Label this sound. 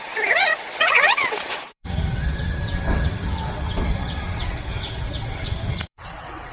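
birds and insects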